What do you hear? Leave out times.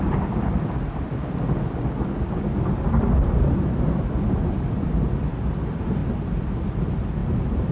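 Steady rain with a long roll of thunder.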